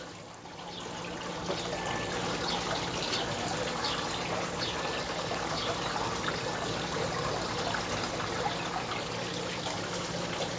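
Rib-eye steaks sizzling on the metal grate of a charcoal stove over a hot charcoal fire, with scattered crackles of spitting fat. The sizzle grows louder a second or two in, then holds steady.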